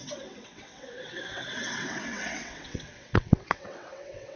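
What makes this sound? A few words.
ambience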